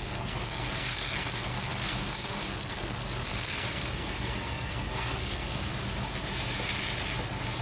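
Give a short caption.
Metal spoon clicking and scraping against rice on a bamboo plate, with eating noises.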